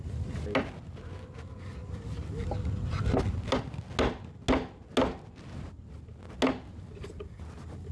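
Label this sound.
wood striking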